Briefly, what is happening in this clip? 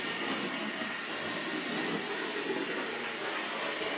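O gauge model locomotive running on track laid on a wooden baseboard: a steady whirring rumble of its electric motor and wheels on the rails, with a faint high whine.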